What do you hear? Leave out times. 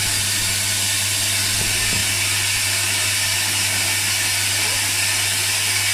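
Front-loading washing machine running, a steady hum under an even hiss.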